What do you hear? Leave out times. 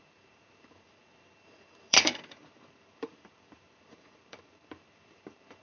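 Handling of a plastic tub of PCB etchant.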